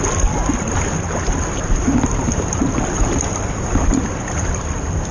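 Wind rumbling on a GoPro's microphone just above the water, with small waves lapping and sloshing around it and a faint steady high whine over the noise.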